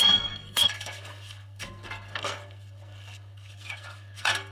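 Hammer blows on the rusty steel steering knuckle and wheel hub, three in about a second and a half, each ringing, knocking the old wheel hub loose. Then lighter metal clinks and rattles as the loosened hub and tools are handled.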